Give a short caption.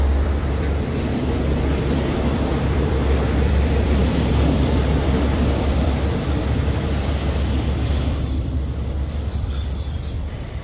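State Railway of Thailand passenger train coaches rolling along a station platform: a heavy low rumble with wheel and rail noise.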